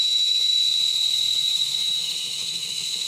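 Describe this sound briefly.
Bandsaw resawing a board of 2x12 dimensional lumber into thin planking stock: a steady, high whine of the blade cutting.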